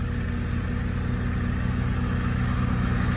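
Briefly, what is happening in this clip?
John Deere tractor pulling a row-crop plot planter.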